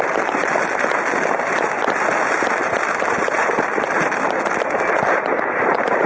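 Many fireworks and firecrackers going off at once: a dense, continuous crackle of small overlapping bangs and pops with no pause.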